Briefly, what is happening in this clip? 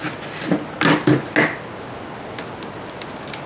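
Small clicks, taps and scratches of hands working on a laptop's motherboard and its cable connectors.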